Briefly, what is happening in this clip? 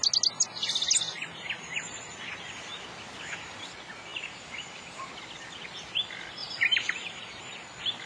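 Nightingale singing: varied phrases of rapid repeated notes and short whistles, broken by pauses, over a faint steady hiss.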